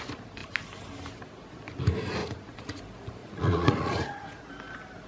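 A sheet of A4 paper being folded and creased by hand against a table: paper rustling and scraping, with small ticks and two louder rustles about one and a half and three and a half seconds in.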